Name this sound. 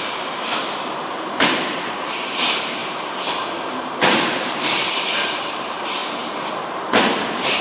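sandbag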